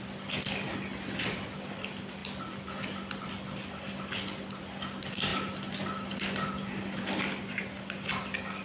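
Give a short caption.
Dry areca-palm leaf petals crinkling and clicking as they are handled and tied one by one onto a wire stem to build up a rose, in scattered small clicks and crackles over a faint steady hum.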